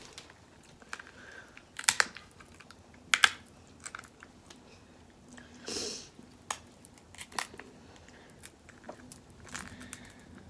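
Cooked snow crab leg shells cracked and snapped apart by hand, with two sharp cracks a little over a second apart early on, among smaller shell clicks and chewing.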